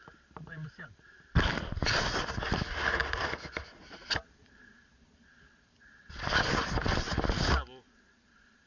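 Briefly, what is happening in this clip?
Mountain bike riding over a dirt and gravel track, with small rattles and knocks from the bike throughout.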